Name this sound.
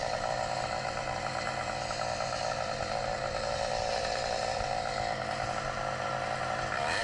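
chainsaw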